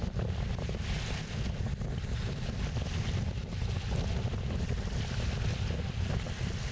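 Strong wind blowing across the microphone: a constant low rumble that flutters with the gusts, with a hiss on top.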